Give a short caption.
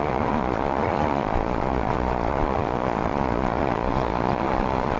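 Steady rushing wash of ocean swell and distant surf, with an uneven low rumble of wind on the microphone.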